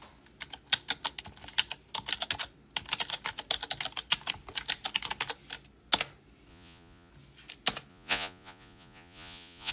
Several Typing Sounds.
Recorded with iPhone SE 2nd Gen